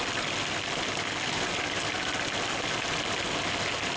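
A whole fish deep-frying in a pan of hot fat: a steady sizzle with dense, fine crackling.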